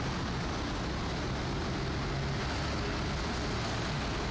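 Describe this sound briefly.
Steady road traffic noise: a constant hiss and low rumble of vehicles passing on a city street.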